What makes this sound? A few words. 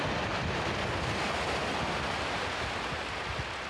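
ocean waves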